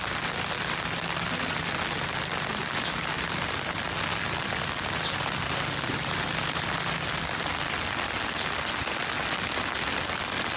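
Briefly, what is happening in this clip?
Steady rain pattering, a dense hiss of fine drop ticks, with a faint low hum underneath for much of it.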